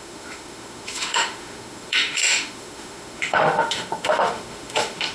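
Metal bar jigger and glass bottles clinking and knocking as they are handled and set down on a countertop while a cocktail is mixed. A couple of sharp clinks come about a second in, then a quicker run of knocks in the last two seconds.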